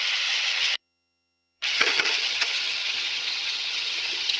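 Diced ash gourd frying in a kadai, a steady sizzle, cooked with no water added. It cuts out for most of a second about a second in; when it comes back there are a few sharp clicks, then the sizzle runs on.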